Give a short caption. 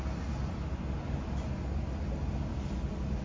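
Car engine idling with a steady low rumble, heard from inside the cabin.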